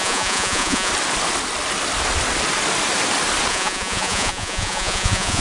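Steady rushing of water from a small waterfall on a rocky mountain stream, heard close by.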